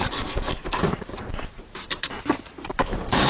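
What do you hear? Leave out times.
Hand tools on a bolt in an engine bay.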